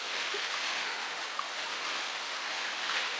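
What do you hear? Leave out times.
River rapids rushing around an inflatable raft: a steady hiss of whitewater.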